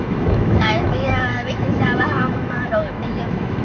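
Steady low road and engine rumble inside a moving car's cabin, with voices talking over it in short phrases.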